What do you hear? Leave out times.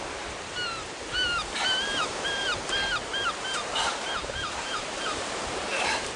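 A gull calling a long series of yelping notes, the notes getting shorter and quicker as it goes, over a steady hiss of surf and wind. A few brief crunches of shingle break in.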